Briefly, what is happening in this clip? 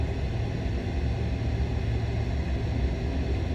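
Steady rumble of an A-10 Thunderbolt II in flight, heard from inside the cockpit: the noise of its twin turbofan engines and the airflow over the canopy, unchanging throughout.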